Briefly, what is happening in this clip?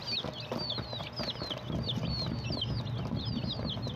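A box full of day-old chicks peeping: a dense, unbroken chorus of short, high-pitched falling peeps from many chicks at once.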